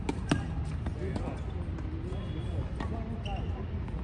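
Tennis ball being struck by racquets and bouncing on a hard court: sharp pops, two loud ones within the first second and fainter ones later, with voices talking in the background.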